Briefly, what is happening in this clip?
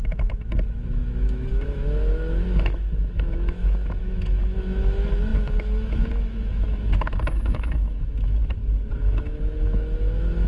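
Ferrari 488 Spider's twin-turbo V8 under way, its note climbing and dropping back again and again as the car pulls through the gears, over a heavy low rumble.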